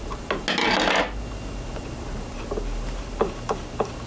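A metal T-handle Allen key clatters down onto the machine table about half a second in, followed by a string of light sharp clicks as the old bracket is worked loose by hand.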